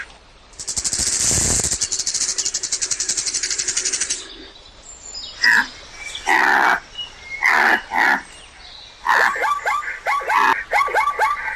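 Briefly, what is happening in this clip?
A string of animal calls.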